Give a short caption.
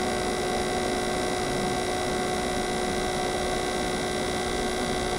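A steady hum made of several held tones over a faint hiss, slowly getting quieter.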